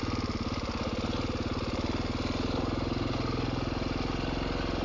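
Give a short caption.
KTM four-stroke single-cylinder dirt bike engine running while being ridden.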